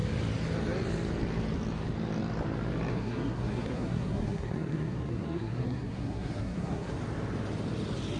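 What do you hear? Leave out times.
Road traffic going by: a steady low engine hum over a continuous noisy rumble of vehicles.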